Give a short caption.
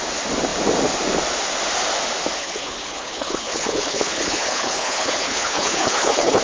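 Waves of Lake Tanganyika breaking and washing onto the shore.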